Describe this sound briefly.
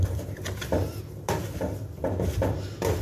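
Plastic dough scraper and hands working a soft bread dough on a work surface: irregular knocks, taps and scrapes as the scraper strikes and slides on the surface, with dull thuds of the dough being pressed.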